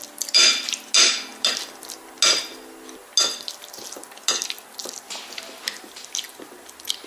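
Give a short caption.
Metal fork clinking and scraping against a plate as food is picked up, a string of sharp clicks.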